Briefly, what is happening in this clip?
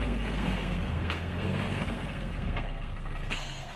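Jeep Wrangler engine running at low speed as it crawls up a rutted dirt trail.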